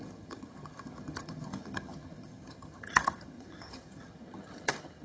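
Light taps and rubbing as clear stamps are pressed onto paper in a Stamparatus stamping platform, followed by sharp clicks of the tool being handled: a quick double click a little past halfway and a single click near the end.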